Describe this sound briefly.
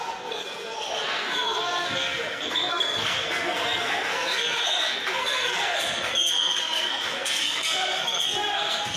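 Basketball game in a gymnasium: a ball bouncing and players' voices.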